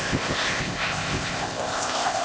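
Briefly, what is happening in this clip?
Truck engine running under way, heard inside the cab, its note rising and dropping in pitch several times as the truck drives on a sandy track.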